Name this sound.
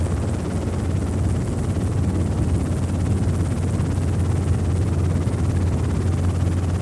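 aircraft engine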